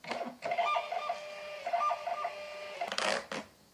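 Thermal shipping-label printer feeding a label: a motor whine of a few stacked tones for about two seconds, stuttering in places, followed by a short paper rustle as the label comes out. A brief rustle is heard just before the printer starts.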